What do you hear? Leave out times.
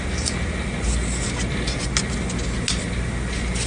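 Paper card cut-outs being flipped over and slid across a table: soft papery rustles and scattered light taps over a low steady room hum.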